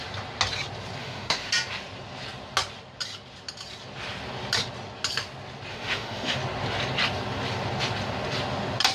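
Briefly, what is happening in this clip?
A metal spoon scraping and clinking against a stainless steel wok as chicken pieces are stirred, over a steady sizzle of frying. The clinks come in quick irregular runs.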